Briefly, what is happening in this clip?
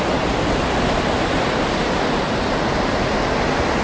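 Steady rushing of surf washing onto the shore.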